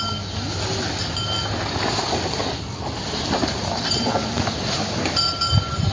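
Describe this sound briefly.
An Asian elephant feeding on banana leaves and stems: rustling leaves and crunching, snapping stems.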